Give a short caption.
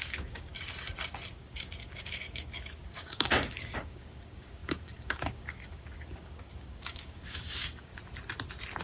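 A cat eating dry kibble from a dish: faint, irregular crunching and chewing.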